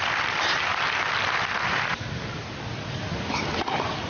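Stadium crowd applauding, cutting off abruptly about two seconds in. The crowd then stays quieter, with a single sharp knock near the end.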